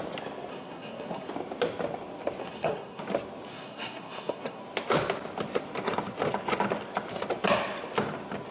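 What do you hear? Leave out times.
Irregular plastic clicks and knocks of hands working a car's steering column trim shroud loose from its clips, with a few sharper snaps.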